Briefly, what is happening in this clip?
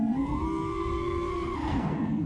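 FPV quadcopter's brushless motors and propellers whining, the pitch climbing and dropping with each throttle punch.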